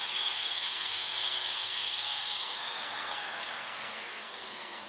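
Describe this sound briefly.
A Bosch dust-collecting masonry grinder, with a HEPA vacuum attached, cutting along the mortar bed joints of a hard fireplace brick to free it for removal.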